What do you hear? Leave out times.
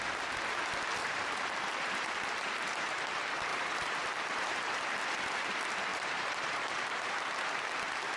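Audience applauding steadily, many hands clapping at once.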